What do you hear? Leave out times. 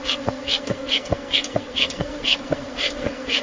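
Steady, even buzzing of a large cluster of honeybees massed on open comb and around a hive box.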